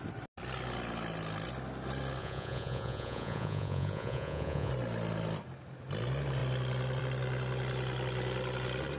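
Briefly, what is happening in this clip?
Toyota forklift engine running while it moves a large log, its pitch rising and falling several times as it is revved.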